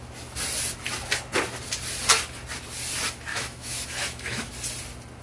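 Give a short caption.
A broom sweeping the wooden deck boards in a run of irregular brushing strokes.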